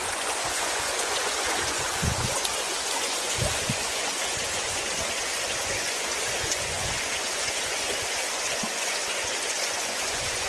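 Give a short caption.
Shallow, rocky stream running over stones: a steady, even rush and gurgle of water. A few brief low thumps break in.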